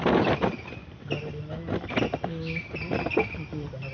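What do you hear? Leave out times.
Birds chirping.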